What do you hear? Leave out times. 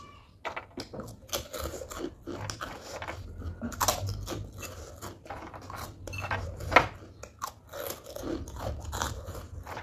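A person chewing and crunching food close to the microphone.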